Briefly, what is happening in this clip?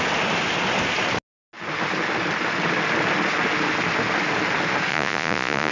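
Heavy hailstorm: hailstones and rain falling hard, a loud, dense, steady noise.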